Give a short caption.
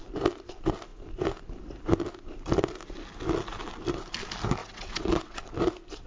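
Close-miked crunching and chewing of coloured frozen ice chunks, one crisp crunch after another, with no pauses.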